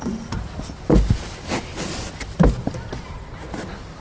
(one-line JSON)
{"title": "munich - playground01", "date": "2010-11-17 13:30:00", "description": "playground sounds, munich, lela", "latitude": "48.16", "longitude": "11.58", "altitude": "517", "timezone": "Europe/Berlin"}